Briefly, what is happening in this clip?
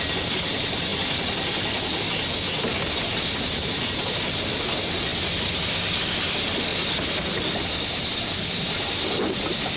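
Cab of a 1943 Davenport-built steam locomotive running along the line: the steady rumble and clatter of the train on the track, with a few sharp clicks.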